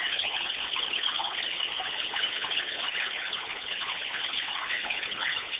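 Aquarium water trickling and bubbling steadily, a soft crackling hiss.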